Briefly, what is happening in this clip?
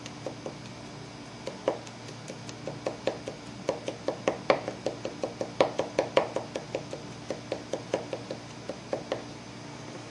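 Chef's knife mincing garlic on a wooden cutting board.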